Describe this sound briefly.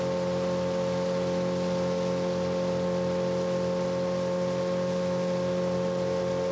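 Small boat's outboard motor running steadily at an unchanging pitch.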